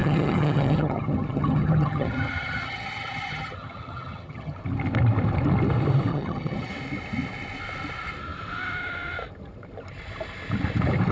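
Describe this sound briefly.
A scuba diver breathing underwater through a regulator.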